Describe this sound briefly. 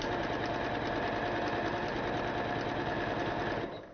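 Embroidery machine stitching out an appliqué placement outline, its needle striking in a rapid, even rhythm over a steady motor hum.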